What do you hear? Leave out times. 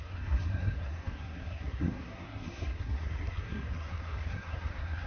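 Amtrak passenger train rolling past at close range: a steady low rumble of steel wheels on the rails.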